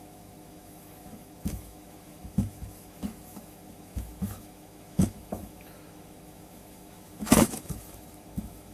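Handling noise as hands unfold a thin stretchy fabric scarf on a table: scattered soft knocks and rustles, the loudest about seven seconds in, over a faint steady hum.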